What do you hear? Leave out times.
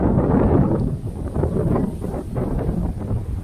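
Wind gusting on the microphone.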